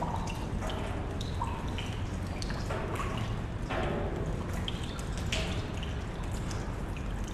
Veterinario, Punto Franco Nord, Trieste, Italy - drops on barrels
former stables building and veterinary, Punto Franco Nord, Trieste. drops falling from the ceiling into a feeder and on empty barrels.
(SD702, AT BP4025)
11 September 2013, ~16:00